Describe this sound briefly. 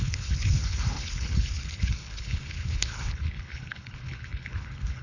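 Steak frying in butter in a skillet on a portable butane camp stove: a steady sizzle, with a few sharp clicks of a utensil against the pan. A low rumble runs underneath.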